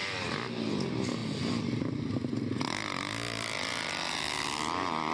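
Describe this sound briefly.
Pit bike engines revving hard, their pitch rising and falling as the riders accelerate and back off through the turns.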